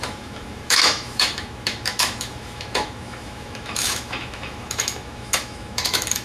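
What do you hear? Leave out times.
Metal hand wrench being worked on a wheelchair's brake mounting bolts to tighten them snug.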